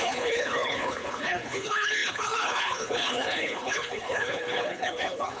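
Chatter of several people talking over one another, with one voice standing out clearly about one and a half seconds in.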